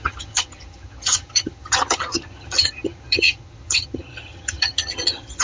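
Close-miked mouth sounds of eating braised pork spareribs by hand: irregular sharp wet smacks and clicks while chewing and sucking meat off the bone.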